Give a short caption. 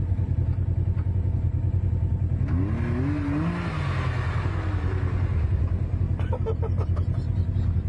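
Side-by-side UTV engine running under load, its revs repeatedly rising and falling in short pulls as the machine is worked up onto a round hay bale.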